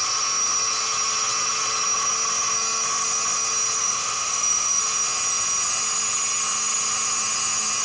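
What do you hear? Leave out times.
Handheld electric pencil grinder running at high speed while its bit cuts metal inside the port of a two-stroke chainsaw cylinder, a steady high whine.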